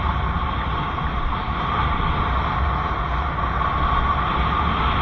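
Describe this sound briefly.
Steady wind rumble on a helmet camera's microphone while cycling, with a constant rushing noise and no sudden events.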